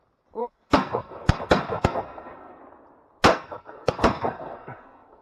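Shotguns fired at a flushing pheasant: a rapid string of about seven sharp shots over three and a half seconds, the two loudest about two and a half seconds apart.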